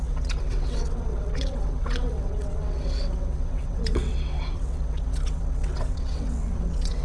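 Close-up mouth sounds of a person eating rice and fish by hand: chewing with scattered short, sharp wet smacks and clicks. A steady low hum runs underneath.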